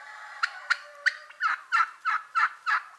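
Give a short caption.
Domestic turkeys gobbling in several bouts.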